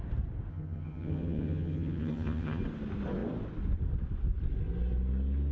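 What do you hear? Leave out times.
Hydrema 922C articulated dump truck's diesel engine working under a full load, its pitch climbing, dropping back and climbing again several times as it pulls away.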